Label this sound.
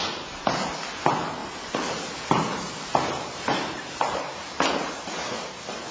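footsteps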